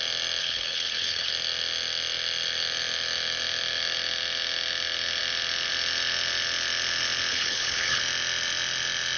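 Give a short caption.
Flame-heated model Stirling engine running steadily, a continuous mechanical whir made of several high steady tones.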